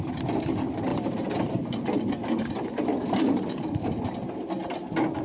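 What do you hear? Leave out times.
Bullock cart rolling along a dirt track.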